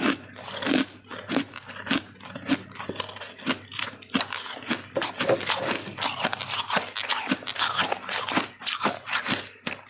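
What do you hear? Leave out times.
Soft freezer frost being bitten and chewed.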